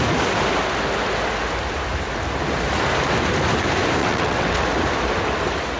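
Surf on a beach: a steady rush of waves that swells to a peak about three and a half seconds in and then eases off.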